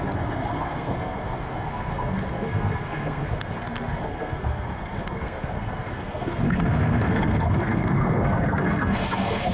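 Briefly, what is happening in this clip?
Scuba diver breathing underwater through a regulator.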